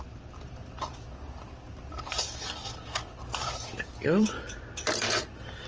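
Cardboard box being pried open with a flat tool: scattered small scrapes and clicks, then a loud, brief cardboard scrape about four and a half seconds in as the stiff tab comes free.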